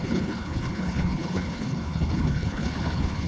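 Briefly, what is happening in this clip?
Kubota tracked rice combine harvester running steadily while cutting and threshing rice: a continuous engine and machinery drone with a humming, whirring layer above it.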